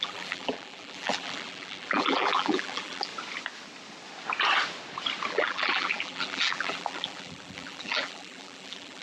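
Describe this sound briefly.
Irregular water splashing and sloshing at the bank edge, mixed with scattered sharp knocks and rustles of tackle being handled.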